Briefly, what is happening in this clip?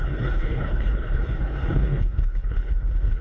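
Wind buffeting and road vibration picked up by a camera mounted on a moving bicycle's handlebars: a loud, steady low rumble with a constant hiss over it.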